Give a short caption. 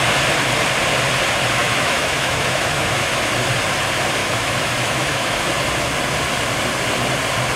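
Small artificial waterfall pouring over rocks into a pond.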